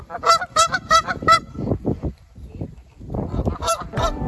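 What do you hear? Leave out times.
Canada geese honking: a quick run of about half a dozen honks.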